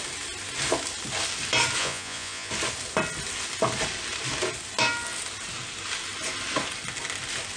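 Wooden spatula stirring and scraping potato, broccoli and spinach in a speckled enamel wok, with irregular knocks against the pan over a steady frying sizzle; the sharpest knock comes about four and a half seconds in.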